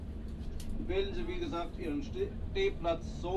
cologne, in strassenbahn, nächster halt heumarkt
in strassenbahn - haltestellenansgae und durchsage des fahrers
soundmap nrw: social ambiences/ listen to the people - in & outdoor nearfield recordings
21 January 2009